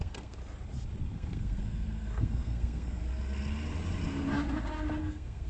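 Pickup truck engine running as the truck pulls forward towing a hay bale buggy, with a steady low rumble and an engine note that rises in steps in the middle.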